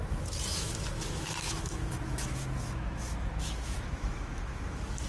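Several short rustles and scrapes, about five in all, over a steady low outdoor rumble.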